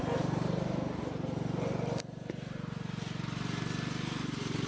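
Small lawn mower engine running steadily with a fast, even pulse; about two seconds in it suddenly drops in loudness and keeps running more quietly.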